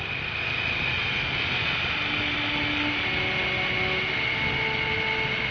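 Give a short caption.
Steady wind rush on the microphone and engine and road noise from a Triumph Tiger Sport motorcycle cruising at an even speed, with a few faint held tones over it.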